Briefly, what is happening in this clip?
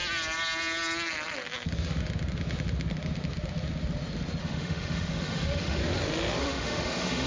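Drag-racing engines at full throttle down a dirt strip.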